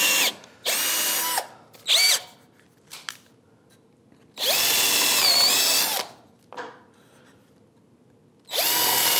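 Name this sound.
cordless drill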